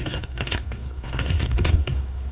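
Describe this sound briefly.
Small plastic toy food pieces picked up and set down on plastic toy plates and a tray, giving light clicks and clatters at irregular moments.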